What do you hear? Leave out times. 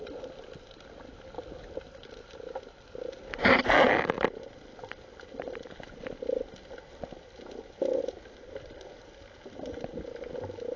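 Water gurgling and splashing over a steady low hum.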